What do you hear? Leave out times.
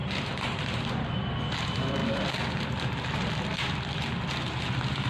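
Plastic courier mailer bag crinkling and rustling as hands pull and tear it open, with a few sharp crackles.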